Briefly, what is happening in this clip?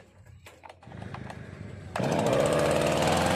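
Husqvarna 353 two-stroke chainsaw being started.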